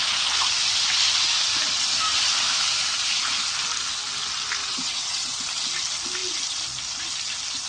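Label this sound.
deep frying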